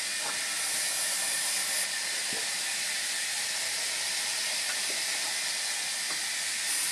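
Sawmill saw running and cutting through a log, a steady loud hiss.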